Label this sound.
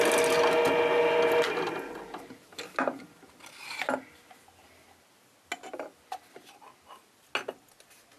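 drill press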